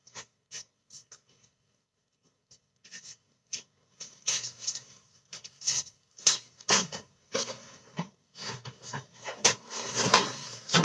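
Pans and baking trays knocking and clattering together as they are rummaged out of a kitchen cupboard: a few scattered knocks at first, then a busy run of clatter from about three and a half seconds in.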